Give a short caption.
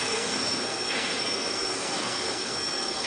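CNC gun drill machine running: a steady, loud mechanical noise with a high, unbroken whine and, at times, fainter squealing tones that come and go.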